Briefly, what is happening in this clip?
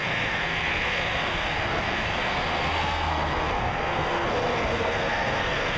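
Steady rushing noise that swells and eases slightly but never stops, like a traffic or surf ambience.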